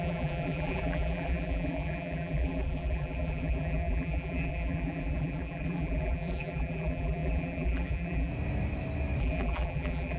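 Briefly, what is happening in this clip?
Running noise of a passenger train heard from inside the carriage.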